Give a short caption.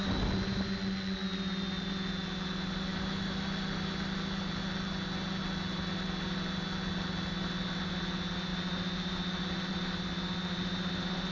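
Quadcopter's electric motors and propellers whirring, heard from its onboard camera.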